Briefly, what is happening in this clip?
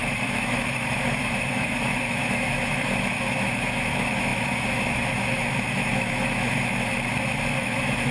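Single-engine light aircraft's engine and propeller droning steadily in cruise, heard from a camera mounted on the outside of the plane.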